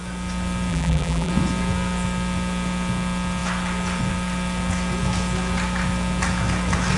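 Low, steady electrical mains hum with a few faint steady overtones, coming up suddenly at the start, with a few faint ticks scattered through it.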